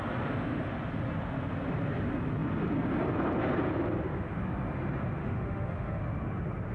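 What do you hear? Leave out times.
Jet airliner passing close by.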